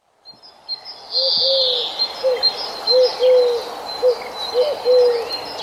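A dove cooing in a repeated phrase of short and drawn-out low notes, with small birds chirping and twittering high above it. It fades in about half a second in.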